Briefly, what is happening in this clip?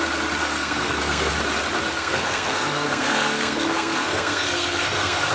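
Pressure washer running, its high-pressure water jet hissing steadily against a motorcycle, with the washer's motor humming underneath.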